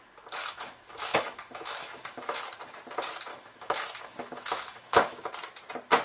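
Hand ratchet clicking in repeated back-and-forth strokes, about one every half second, as it runs down the bolts holding a backpack blower's new frame.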